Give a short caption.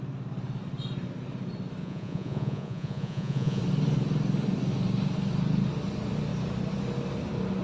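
Road traffic.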